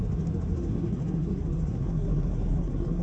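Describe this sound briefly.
Helicopter in flight heard from inside the cabin: a steady, unchanging drone of engine and rotor.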